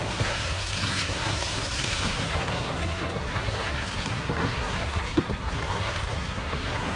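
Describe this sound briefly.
Dragon boat gliding on calm water with paddles at rest: a steady rush of water and wind noise on the microphone, with a few faint knocks.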